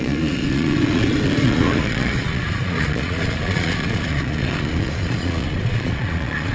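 A pack of enduro motorcycles racing past together, many engines revving at once in a dense, steady din.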